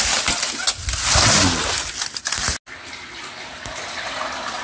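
Footsteps crunching and rustling through dry leaves and twigs, with irregular crackles. About three seconds in, the sound cuts off suddenly and a faint steady hiss follows.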